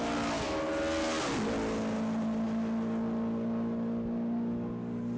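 Race car passing at speed. Its engine note drops in pitch as it goes by, about a second in, then holds steady under full throttle as it runs on down the straight. A second car's engine begins to pass near the end.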